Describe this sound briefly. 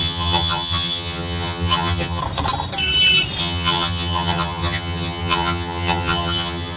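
Steel spatula clanking and scraping against an iron wok again and again as fried rice is stirred and tossed, with a few short metallic rings. A steady low rumble runs underneath.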